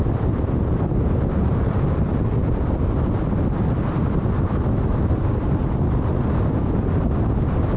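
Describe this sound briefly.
A car driving along the road: steady, unbroken tyre and wind noise, heavy in the low end.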